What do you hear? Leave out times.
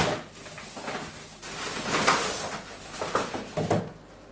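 Cardboard gift box being opened and a ceramic mug unpacked by hand.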